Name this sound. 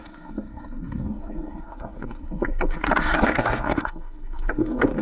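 water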